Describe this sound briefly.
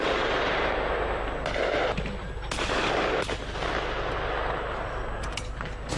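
Shotguns firing on a game shoot: scattered shots, the early ones trailing off in a long rolling echo.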